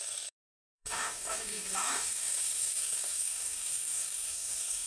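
Sliced onions sizzling in hot ghee in an aluminium pressure cooker, stirred with a wooden spatula. The sizzle drops out completely for about half a second near the start, then carries on steadily.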